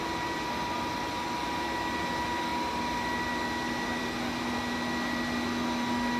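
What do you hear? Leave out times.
Robot vacuum cleaner running as it drives across a tiled floor.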